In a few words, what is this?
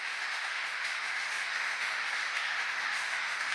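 audience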